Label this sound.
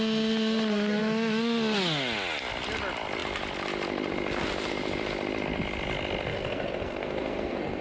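chainsaw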